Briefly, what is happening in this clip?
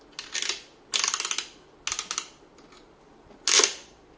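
Metal rasping of the Raccea 019 flat-burr grinder's threaded burr carrier (grind-adjustment collar) being unscrewed by hand.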